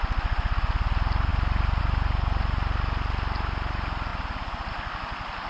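A low, even throb pulsing about seven times a second, quickening until the beats run together, then slowly fading, over a steady hiss.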